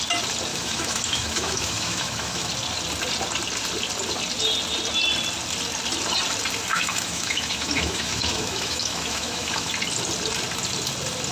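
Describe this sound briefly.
Battered mushroom pieces deep-frying in hot oil in a kadai.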